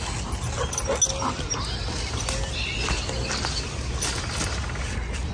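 Footsteps and a yellow Labrador-type dog rustling and crunching through dry fallen leaves, with scattered crackles of leaves and twigs and a few brief faint dog whines.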